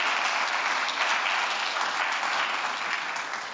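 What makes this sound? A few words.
applause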